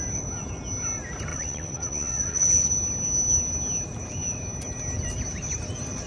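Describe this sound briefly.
Birds chirping over outdoor background noise.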